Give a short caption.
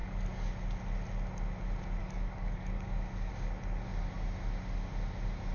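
Steady low engine drone and rumble heard from inside a moving vehicle's cabin.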